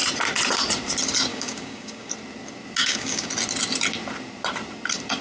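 Scissors snipping through paper while cutting a shape out: faint, short snips and crinkles in several clusters with brief pauses between them.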